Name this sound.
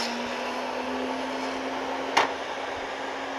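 table saw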